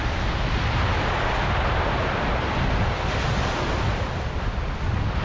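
Wind buffeting the microphone over the rush of surf on a beach, the surf swelling about one and a half seconds in and easing off toward the end.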